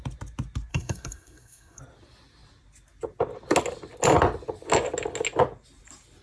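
Kitchen handling sounds while seasoning a steak: a quick run of small clicks, then after a short pause several louder knocks and rustles from hands, a spice grinder and the meat on a cutting board.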